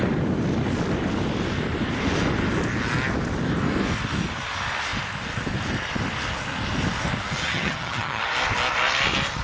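Paramotor engine and propeller running as a powered paraglider flies past, loudest for about the first four seconds and then easing off a little.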